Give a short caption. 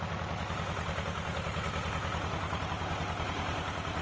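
Tractor engine running steadily at low speed as the tractor hauls a load of cut birch poles through tall grass.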